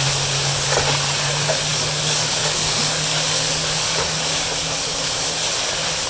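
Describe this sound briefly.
Honeybees buzzing in flight around a hive entrance: a steady low drone of several overlapping hums that drift slowly in pitch.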